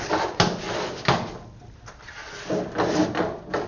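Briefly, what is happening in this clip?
Handling noise: rustling of a plastic sheet and cloth as screen-printing gear is moved about, broken by several short knocks.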